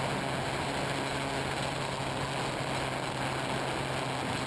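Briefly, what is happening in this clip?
Honda CBF600S inline-four engine running on the move, its note heard through a GoPro's waterproof case under a dense, noisy rush of wind and road noise that the uploader puts down to the case itself.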